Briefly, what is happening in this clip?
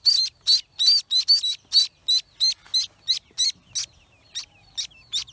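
Newly hatched ducklings peeping.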